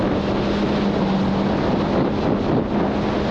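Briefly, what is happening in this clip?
Yamaha GP1800R SVHO jet ski's supercharged engine running at a steady cruise, its note dropping and climbing back a few times as the throttle eases off and comes back on, over a steady rush of wind and water.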